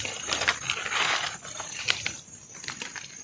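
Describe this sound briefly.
Dry leaf litter crackling and rustling as it is disturbed.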